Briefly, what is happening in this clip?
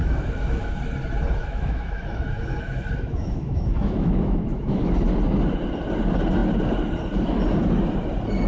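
JR East E233-6000 series electric train pulling into the platform and slowing.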